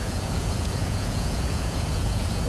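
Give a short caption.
European bee-eaters calling.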